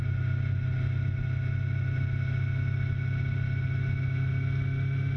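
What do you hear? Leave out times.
Motorcycle engine running hard on a track lap.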